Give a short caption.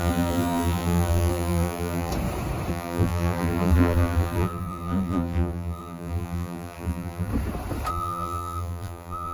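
Cat 950M wheel loader's diesel engine revving up and down as it raises a bucket of snow over a dump truck.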